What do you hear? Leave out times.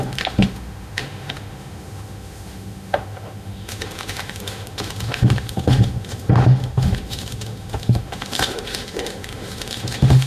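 Plastic wrap crinkling and rustling as it is handled around a monitor stand, with scattered clicks.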